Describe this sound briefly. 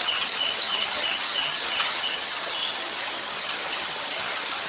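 Steady hiss.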